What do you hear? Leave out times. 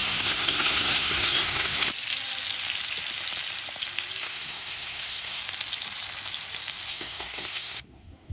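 Beef steaks sizzling in an oiled frying pan over a portable gas stove, a steady loud hiss of frying fat.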